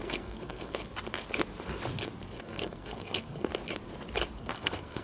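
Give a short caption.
A person chewing a mouthful of sushi roll with the mouth closed: many small, irregular wet clicks.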